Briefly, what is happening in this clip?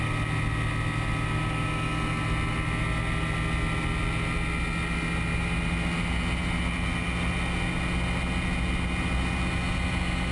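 Ultralight aircraft's engine and propeller droning steadily in flight, heard from the open cockpit, the pitch drifting only slightly.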